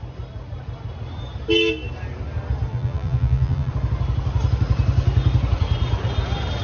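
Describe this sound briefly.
Vehicle horn toots on a busy street.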